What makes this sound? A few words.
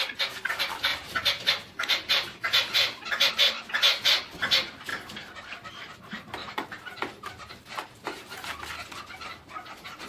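partridge scratching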